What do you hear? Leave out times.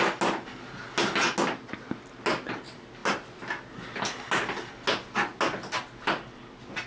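Tap shoes striking a ceramic tile floor: a beginner tap dancing.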